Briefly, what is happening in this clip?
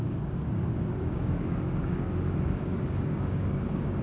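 Steady low rumble of a vehicle driving, engine and road noise.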